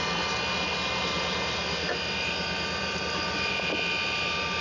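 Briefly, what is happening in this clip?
Valve refacing machine running steadily: its electric motor and grinding stone give a constant hum with several high, steady whining tones.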